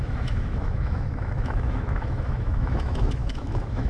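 Steady low rumble of wind buffeting and ride vibration on the bike-mounted action camera as a fat-tire electric bike rolls through slushy snow, with a few faint ticks.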